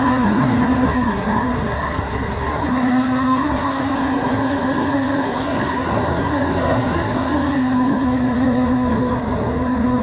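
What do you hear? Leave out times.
A compact sidewalk tractor's engine and front-mounted snowblower running steadily while clearing snow.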